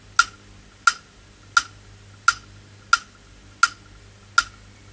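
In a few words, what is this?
ticking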